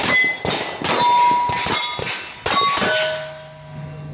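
A quick string of about eight or nine shots from a pistol-caliber carbine over three seconds. Steel targets clang and ring at different pitches as they are hit, and the last plate's ring lingers for about a second and a half.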